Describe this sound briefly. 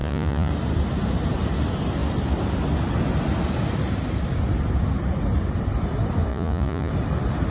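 Sea surf breaking continuously on a sandy shore and rocks, a steady wash of noise with wind buffeting the microphone.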